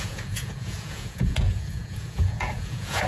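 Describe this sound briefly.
Kitchen knife dicing peeled tomatoes on a wooden cutting board.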